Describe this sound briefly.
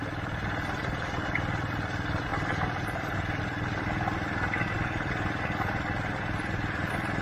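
A small vehicle's motor running steadily at an even speed as it rolls along a road and dirt track, with tyre and road noise.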